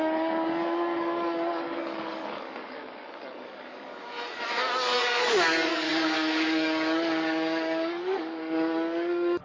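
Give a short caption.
Racing motorcycles at full speed.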